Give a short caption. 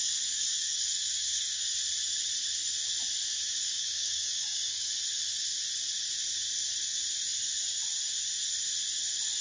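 Chorus of insects making a steady, unbroken, high-pitched drone.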